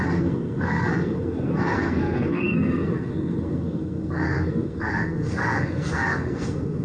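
Crows cawing: three harsh caws about a second apart, then a quicker run of four caws near the end.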